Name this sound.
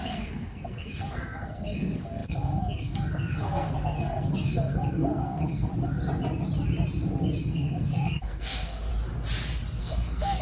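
birds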